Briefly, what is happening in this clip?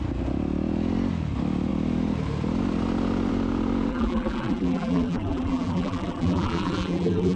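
Yamaha dirt bike engine heard from onboard, revving up and dropping back over and over as it rides along a dirt trail.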